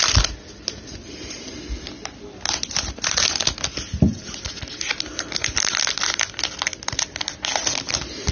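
Wrapper of an Upper Deck hockey card pack being torn open and crinkled: a short burst of tearing at the start, then a longer stretch of irregular tearing and crackling from about two and a half seconds in until near the end.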